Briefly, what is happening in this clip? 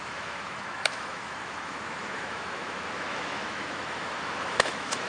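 Sharp cracks of a baseball being struck and caught during an infield fielding drill.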